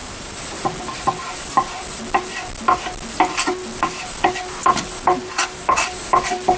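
Wooden butter paddles (Scotch hands) patting and slapping a block of fresh butter into shape. A run of about seventeen short woody knocks, two or three a second, starts about half a second in and stops shortly before the end.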